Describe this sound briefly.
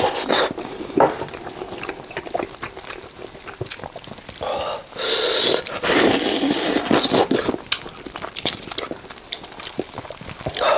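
Eating spicy braised lamb trotters: biting and chewing meat off the bone, with wet mouth sounds and sharp clicks.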